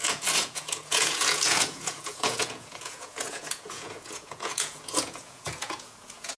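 Cut fabric pieces and tape being peeled off a sticky cutting-machine mat and handled: an irregular run of crackling rustles and light clicks. It cuts off abruptly near the end.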